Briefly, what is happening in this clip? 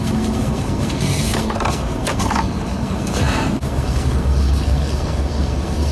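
Handling sounds of a car battery's negative cable terminal being twisted and worked off its post by hand through a paper towel: a few sharp clicks and a short scrape.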